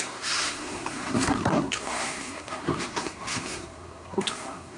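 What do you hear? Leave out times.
Scattered knocks, taps and rustles of a video camera being picked up and moved around by hand.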